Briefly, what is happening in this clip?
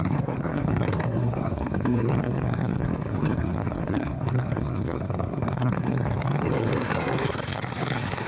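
Wind rushing over the microphone of a moving motorcycle, over the steady low hum of its engine.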